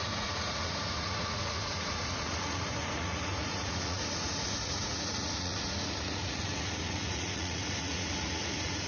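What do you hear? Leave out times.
Fan-type snow gun running: a steady rush of air and water spray over a constant fan hum. The high hiss swells and fades a few times.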